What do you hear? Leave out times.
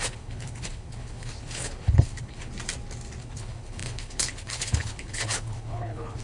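Trading card packs being taken out of a cardboard hobby box and handled on a tabletop: scattered taps, rustles and short scrapes, with a pack torn open and its cards laid down. A low steady hum runs underneath.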